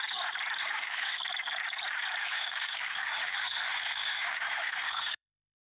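Chorus of breeding wood frogs: many overlapping short clucking calls, steady until it cuts off suddenly about five and a half seconds in.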